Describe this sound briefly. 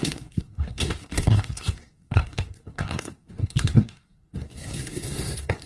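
A heap of costume jewelry (metal chains, bangles and beads) clinking and jangling as hands stir and sort through it, in irregular bursts with short pauses.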